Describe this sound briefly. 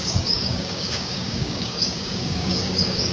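Insects chirping steadily in a continuous high, rapidly pulsing chorus, with water being poured from a small pot onto bonsai pots.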